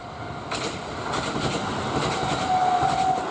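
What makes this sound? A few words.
train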